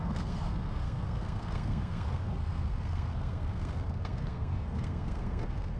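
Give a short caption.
Car driving: a steady low rumble of road and engine noise.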